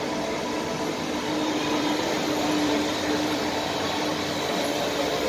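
Steady drone of large Claas harvesting machines' diesel engines running as the machines drive in, with a faint steady hum tone through it.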